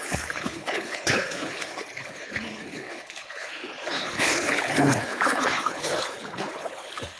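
River water sloshing and splashing around a person wading chest-deep.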